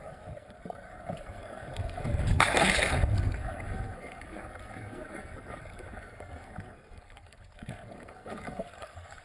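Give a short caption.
Muffled underwater water noise picked up through a GoPro's waterproof housing, with a low rumble.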